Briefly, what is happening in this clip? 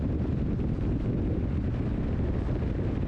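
BMW R 1150 R's flat-twin boxer engine running steadily while riding, mixed with wind rushing over the microphone.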